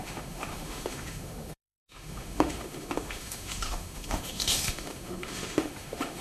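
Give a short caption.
Close-miked chewing and biting of grilled lamb rib meat off the bone, a run of irregular short clicks and crackles.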